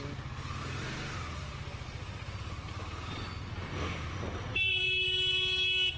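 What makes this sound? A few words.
motorcycle engine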